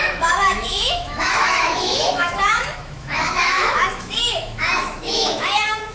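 Children's voices reciting short phrases aloud, one after another with brief pauses between them.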